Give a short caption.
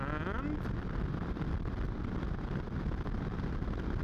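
Wind rushing over the microphone over the steady running of a Kawasaki Versys 650's parallel-twin engine at cruising speed on the road.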